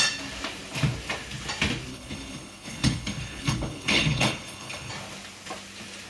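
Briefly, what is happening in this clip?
Kitchenware clinking and knocking on a counter as a blender jug and containers are handled, in a string of separate knocks.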